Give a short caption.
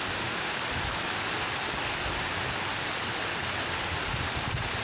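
Steady, even rush of falling water, as from a small cascade into a pond.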